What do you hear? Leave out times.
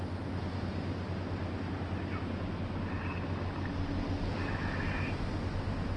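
Steady low drone of a grab-dredger crane barge's machinery working offshore, mixed with the wash of surf.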